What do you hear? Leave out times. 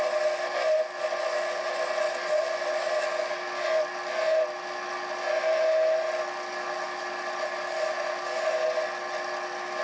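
Wood lathe running with a steady hum while abrasive is held against the spinning spalted cherry goblet blank.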